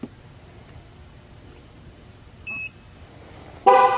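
A TPMS tool gives one short high beep as it triggers the left front tyre pressure sensor. Near the end, the GMC Yukon's horn sounds one loud short chirp that fades away: the vehicle's signal that it has accepted and learned the sensor.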